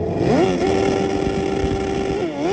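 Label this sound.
ATV engine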